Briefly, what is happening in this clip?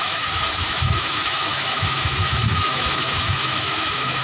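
Sliced onions frying in oil in a metal kadhai, a steady sizzle. A metal ladle stirs them and scrapes and clicks against the pan a few times. The onions are being softened gently, not browned.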